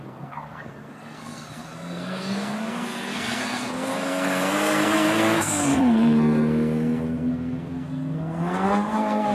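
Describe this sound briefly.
Race-prepared sports cars accelerating hard on a circuit.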